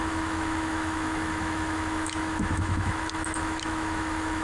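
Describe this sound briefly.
Steady electrical hum and hiss of a desktop recording setup, with scattered faint clicks from a computer mouse and keyboard.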